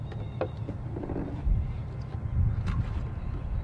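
Wind buffeting the microphone as a steady low rumble, with a few light clicks and knocks from handling things on the table, one about half a second in and another near the three-second mark.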